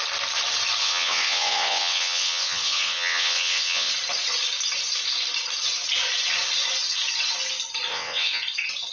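Whole boiled eggs sizzling steadily in hot oil in a kadai while a metal slotted spoon turns them, with an occasional clink of the spoon against the pan.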